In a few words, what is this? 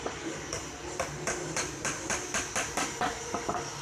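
hammer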